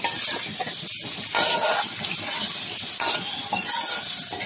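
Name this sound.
ladle stirring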